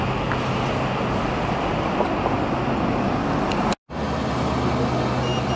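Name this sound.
road traffic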